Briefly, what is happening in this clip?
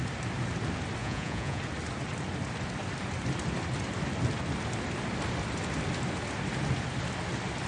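Steady rain falling, with scattered raindrop ticks and low thunder rumbling underneath.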